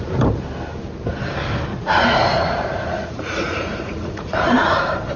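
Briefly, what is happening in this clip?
A woman breathing heavily.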